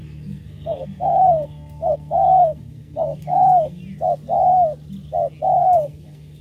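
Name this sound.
dove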